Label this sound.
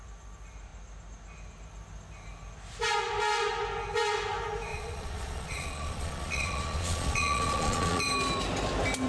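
freight train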